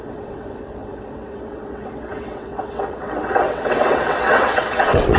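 Soundtrack of elephant-charge footage playing through the TV speakers: quiet at first, then a noisy, crackling sound that builds from about two and a half seconds in and grows loud, with a short low thump near the end.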